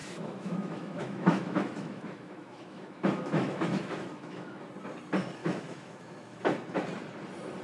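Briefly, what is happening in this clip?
Running noise inside a JR Kyushu 813 series electric multiple unit, heard from the motor car, as the train rolls into a station: irregular sharp clacks of the wheels over rail joints and pointwork.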